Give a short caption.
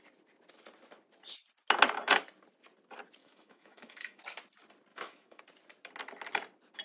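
Irregular metallic clinks, clicks and knocks of hand tools and brake parts as a brake rotor is fitted onto a front wheel hub and the caliper is bolted back on with a ratchet.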